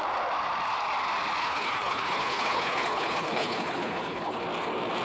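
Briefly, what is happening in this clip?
Formation of KAI T-50 jet trainers, each with a single General Electric F404 turbofan, passing overhead.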